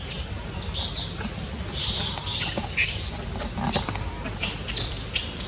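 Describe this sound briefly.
Rapid series of short, high-pitched animal chirps and squeaks.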